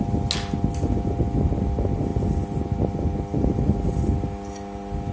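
A steady mechanical hum made of several held tones, under low, uneven rumbling handling noise that thins out about four and a half seconds in. Two brief scratchy sounds come about half a second and a second in.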